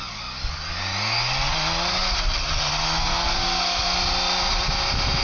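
2012 BMW K1600GT's inline-six engine accelerating out of a roundabout. Its pitch rises for about two seconds, then holds steadier after a gear change. Low wind rumble on the microphone grows in the second half as speed builds.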